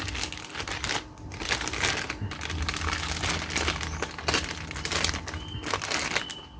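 Clear plastic bag crinkling as a coiled power cable is handled and pulled out of it, in irregular rustling bursts with short pauses.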